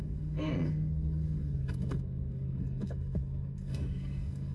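Car cabin noise while driving: a steady low engine and road drone. A brief vocal sound comes about a second in, followed by a few faint clicks.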